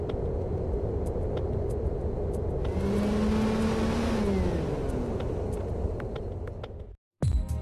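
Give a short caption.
Car engine running steadily.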